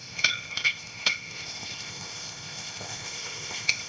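Chopped tomatoes sizzling as they go into hot oil with fried onions and spices. A steady frying hiss, with a few light clinks against the pan in the first second and a half and twice near the end.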